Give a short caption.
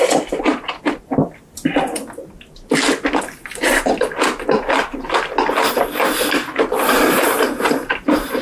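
Close-miked eating: wet chewing and crunching of rice noodles, spring rolls and fried rice paper.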